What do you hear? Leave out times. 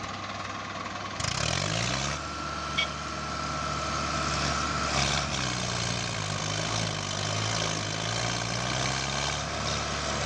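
Tractor diesel engine labouring under heavy load as a Mahindra Arjun 555 with a rotavator tries to drive out of deep paddy-field mud, its pitch rising and falling again and again.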